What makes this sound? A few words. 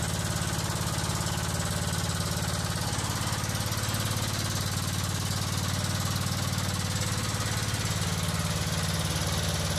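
engine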